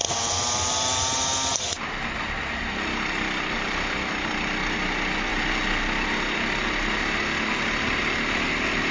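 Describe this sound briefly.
Racing kart's small single-cylinder engine at race pace, heard from on board, its pitch dipping and rising with the throttle through the corners.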